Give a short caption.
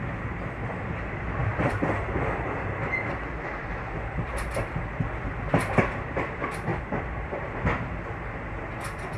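A train running on the rails.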